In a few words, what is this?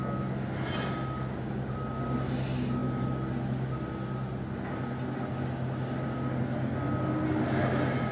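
reversing alarm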